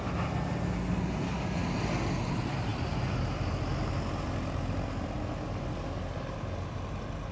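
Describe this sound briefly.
Mercedes-Benz intercity coach driving past close by, engine running and tyres on the pavement.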